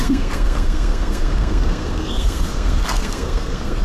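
Honeybees buzzing faintly around their hive, a thin steady hum, with a few light clicks and rustles.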